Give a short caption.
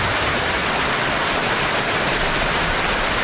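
Rain and thunder.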